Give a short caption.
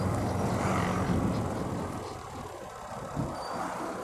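Motorcycle engine running as it is ridden at low speed, heard from the rider's seat.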